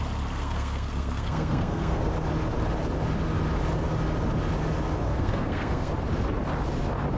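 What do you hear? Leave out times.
A small boat's motor running steadily under way, with wind buffeting the microphone and water rushing past the hull.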